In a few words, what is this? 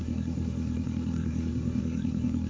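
engine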